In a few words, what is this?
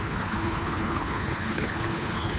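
vehicle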